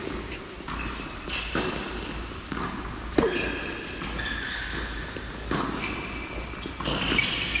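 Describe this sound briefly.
Tennis rally on an indoor hard court.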